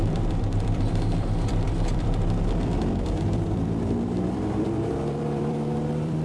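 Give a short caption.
Titan Tornado II light aircraft's engine and propeller, heard from inside the cockpit, running at low power while taxiing.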